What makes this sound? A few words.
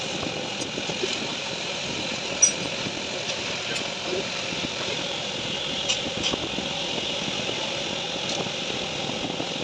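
cloth rubbing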